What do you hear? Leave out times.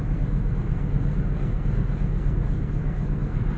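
Steady low background hum, with a few faint scratches from a ballpoint pen shading on cardboard.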